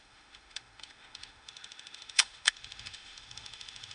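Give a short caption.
Airsoft gun clicks on an outdoor field.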